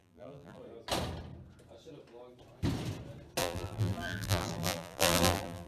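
Someone banging on a door with hands or fists: a few sudden, separate bangs, the loudest near the end.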